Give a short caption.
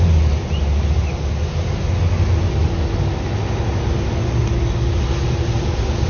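LVS-97K articulated tram running along the track, heard from inside the passenger saloon: a steady low rumble of wheels on rails and running gear.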